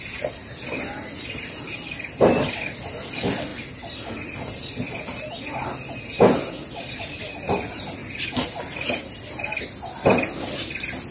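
Insects trilling in a steady high drone, with a few soft rustles and light knocks now and then as loose oil palm fruit is picked up by hand from the ground.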